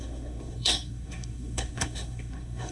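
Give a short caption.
A few sharp clicks and light rattles of a sheet-metal shield bracket being worked loose from inside a DLP projector.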